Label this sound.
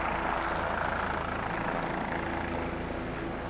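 helicopter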